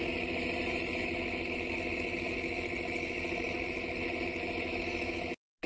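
A river launch's engine running steadily with an even, unchanging hum. The sound cuts out completely for a moment near the end, then resumes.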